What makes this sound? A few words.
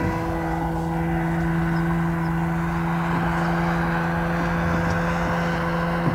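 floatplane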